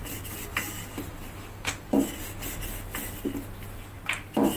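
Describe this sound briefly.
Wooden rolling pin working a thin sheet of flour dough on a counter: soft rubbing with a dozen or so irregular light knocks and clicks as the pin and hands touch the surface and the sheet is lifted and turned.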